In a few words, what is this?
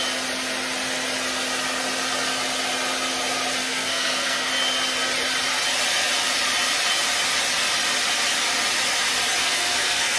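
hair dryer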